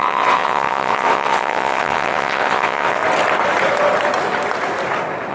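Audience applauding, with a few voices in the crowd, easing off near the end.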